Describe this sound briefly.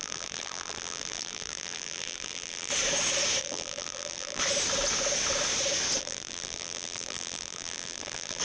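Forest ambience: a steady high insect buzz.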